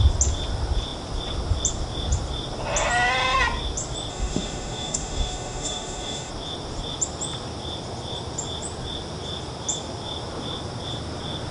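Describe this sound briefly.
A chorus of insects.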